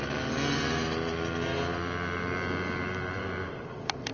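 Small dirt bike engines running at steady speed, fading about three and a half seconds in. Two short clicks near the end.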